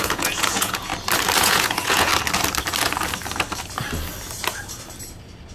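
Plastic snack bag crinkling and crackling as hands handle it; the rustling thins out and fades over the last second or two.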